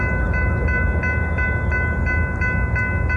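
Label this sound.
crossing bell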